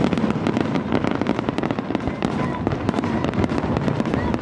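Aerial fireworks shells bursting in a dense barrage: a rapid, continuous run of sharp bangs, many per second, overlapping one another.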